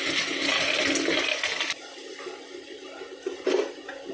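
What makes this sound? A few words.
crabs in pot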